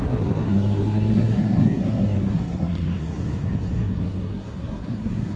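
A motor vehicle going by on the road, its low engine rumble swelling about a second or two in and fading away over the next few seconds.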